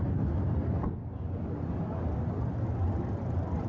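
Street traffic: a steady rumble of car engines and road noise, with a sharp click about a second in.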